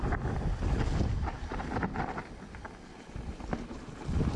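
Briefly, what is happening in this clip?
Mountain bike riding along a trail, its tyres crunching and the bike rattling, with wind buffeting the camera's microphone.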